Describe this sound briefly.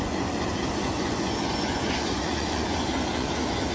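Pakistan Railways PHA-20 diesel-electric locomotive's engine running loud and steady as it pulls a passenger train slowly out, with its wheels rolling on the rails close by.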